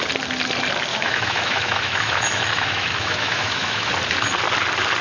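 Battered chicken pieces deep-frying in a large wok of hot oil: a steady, dense crackling sizzle.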